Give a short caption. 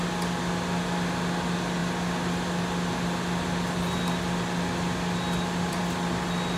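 Okuma MacTurn 350-W CNC turning-milling center powered up and standing idle: a steady machine hum with a strong low drone.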